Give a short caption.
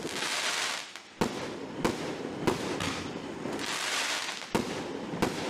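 Consumer firework compound cake (Evolution Fireworks 'The Branco', 108 shots of 30 mm) firing mines and bouquets.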